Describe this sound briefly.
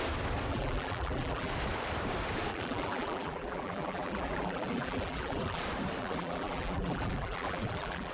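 Rushing river water: a steady hiss of fast-moving current around the canoe.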